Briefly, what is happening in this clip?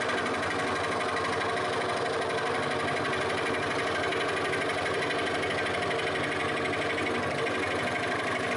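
Proxxon scroll saw running, its blade stroking up and down as it cuts through plywood: a steady mechanical buzz.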